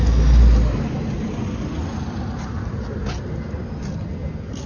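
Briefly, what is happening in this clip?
Outdoor background rumble of traffic.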